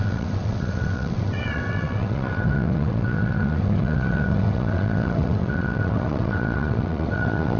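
A vehicle's reversing alarm beeps steadily on one pitch, about three beeps every two seconds, over the low rumble of an engine that grows louder about two and a half seconds in. A cat meows briefly at the very start and again about one and a half seconds in.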